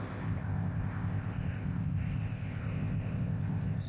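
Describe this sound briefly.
Police car siren.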